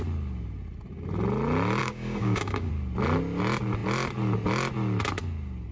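2009 BMW 650i's 4.8-litre V8 revved through an exhaust with the center resonators removed and the stock rear mufflers kept. One rev falls away at the start, a slower rising rev peaks about one and a half seconds in, then comes a quick string of throttle blips, each rising and dropping back, before the engine settles lower near the end.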